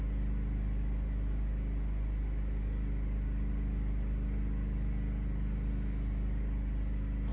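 A steady low rumbling hum with several constant tones in it, unchanging throughout, with no distinct impacts.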